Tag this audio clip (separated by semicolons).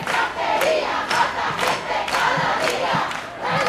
strike; women; street